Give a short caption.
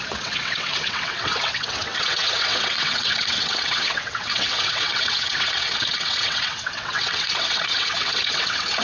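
Forest ambience: a steady high-pitched hiss that drops out briefly a few times, with rustling and small snaps of undergrowth as people move and pick through ferns and brush.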